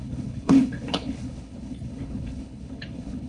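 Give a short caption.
Plastic shaker bottle handled at a table.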